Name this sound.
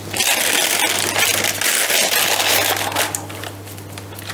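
paper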